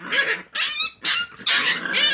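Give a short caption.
Two dogs fighting.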